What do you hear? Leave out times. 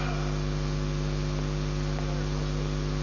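Steady low electrical mains hum from the sound system, over faint room noise.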